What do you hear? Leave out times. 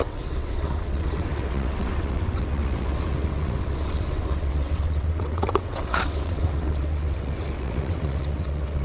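Wind buffeting the microphone over surf breaking on rocks below: a steady low rumble. A few sharp clicks.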